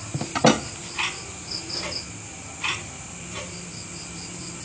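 Night crickets chirping in a steady pulsing trill over a high insect drone, with one sharp loud click about half a second in and a few fainter handling sounds after it.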